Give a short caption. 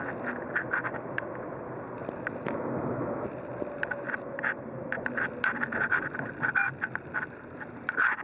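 Steady road and wind noise heard from inside a moving car's cabin as it slows down.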